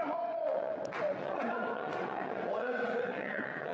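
Indistinct talking from several voices in a large hall, with no other sound standing out.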